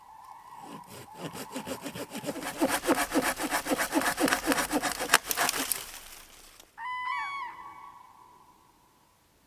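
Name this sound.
saw, crane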